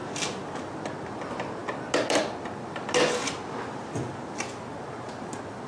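A few scattered clicks and knocks of hands handling a small device, the loudest about three seconds in, over a steady faint hiss.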